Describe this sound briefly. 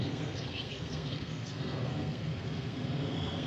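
Outdoor trackside ambience: a steady low rumble with many short, high chirps of birds scattered throughout.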